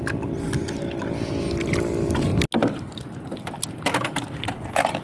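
Outrigger boat's engine running steadily, with water noise. About halfway through it cuts off abruptly, leaving quieter sounds with a few short knocks.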